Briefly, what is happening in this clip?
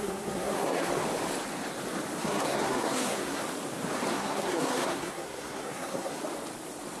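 Boat sailing through water.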